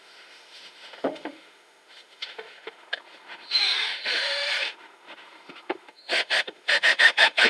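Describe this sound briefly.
Cordless drill-driver running in short bursts as it drives screws into a wooden workbench frame.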